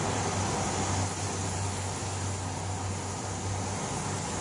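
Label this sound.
spray gun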